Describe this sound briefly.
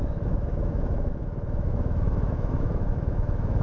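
Royal Enfield Meteor 350's single-cylinder engine running steadily while the motorcycle cruises at road speed, heard from the rider's position as a loud, even low rumble.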